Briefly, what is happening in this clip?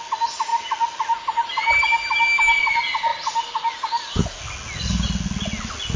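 A forest ambience of bird calls.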